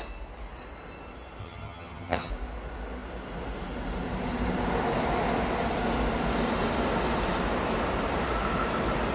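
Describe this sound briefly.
Electric-locomotive-hauled container freight train approaching and running past.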